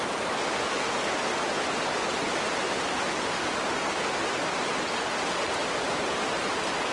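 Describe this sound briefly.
Steady rush of shallow river water.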